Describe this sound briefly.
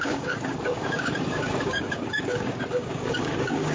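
Go-kart engine running continuously while the kart is driven over bumpy ground.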